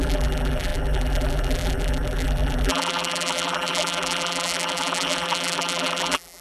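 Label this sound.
fire engine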